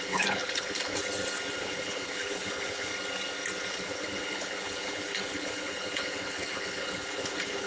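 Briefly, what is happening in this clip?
Battered onion rings deep-frying in hot oil: a steady sizzle with scattered crackles and pops, over a steady high-pitched hum.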